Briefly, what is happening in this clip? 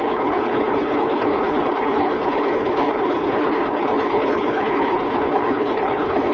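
Home-movie film projector running steadily, its motor and film transport making an even mechanical whirr.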